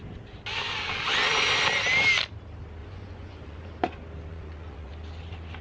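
Cordless drill runs for nearly two seconds, its motor whine rising as it speeds up, then stops. A single sharp click follows a couple of seconds later.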